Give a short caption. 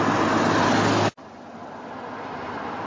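Skoda Karoq compact SUV driving, its engine hum and tyre noise on paving and asphalt.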